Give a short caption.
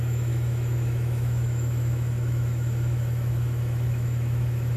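Steady low electric hum of a laser engraver's air-assist and water-cooling pumps running, even in level throughout.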